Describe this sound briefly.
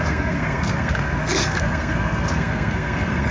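A person chewing a mouthful of spicy instant noodles.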